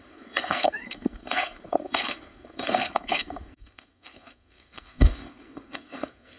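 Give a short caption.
Metal tongs and a knife tossing a chopped salad in a steel tray: irregular clinks and scrapes of metal on metal.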